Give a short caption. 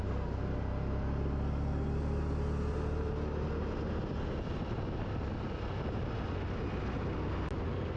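ATV engine running under way.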